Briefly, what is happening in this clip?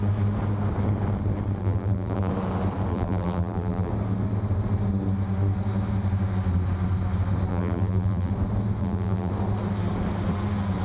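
Electric motors and propellers of a radio-controlled aircraft in flight, heard from a camera mounted on it: a steady loud hum with a faint high whine.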